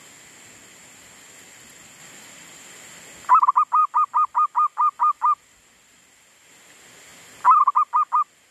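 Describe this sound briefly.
Zebra dove (perkutut) cooing: five loud phrases of quick staccato notes, the first a long run of about ten.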